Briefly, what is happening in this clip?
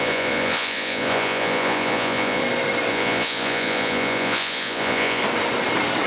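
Veneer dryer feed machinery running in a mill: a steady mechanical din with a few constant hum tones, cut by four short hisses.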